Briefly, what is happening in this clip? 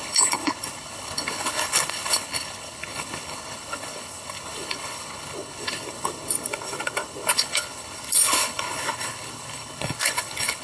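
Parts of a recoilless rifle being handled and fitted together.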